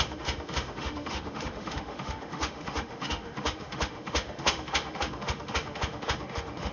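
Lanz Bulldog's single-cylinder two-stroke hot-bulb engine running slowly, freshly hand-started, with an even knocking beat of about four firing strokes a second.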